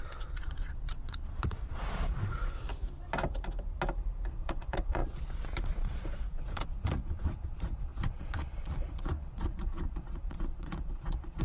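Irregular light clicks and metallic taps of a hand screwdriver with a T20 Torx bit being handled and worked on a screw in a car's interior trim panel, over a steady low hum.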